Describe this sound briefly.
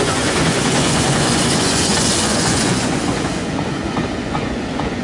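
Steam locomotive hauling a passenger train approaches and passes, its exhaust and steam hiss growing louder and peaking as the engine goes by. The carriages follow, their wheels clicking over the rail joints as they roll past.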